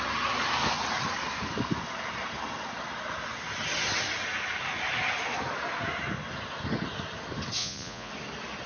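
Heavy diesel trucks passing close by on a highway, their engine rumble and tyre noise swelling and fading as each goes by. About seven and a half seconds in there is one short, sharp hiss.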